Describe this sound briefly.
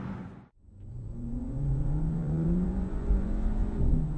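VW MK6 GTI's 2.0-litre turbocharged four-cylinder breathing through an AWE Tuning stainless turbo-back exhaust.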